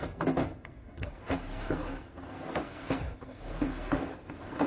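Wooden rip fence on an old Craftsman table saw being slid back and forth across the freshly waxed top, with about ten knocks and clacks of the fence against the rails and table.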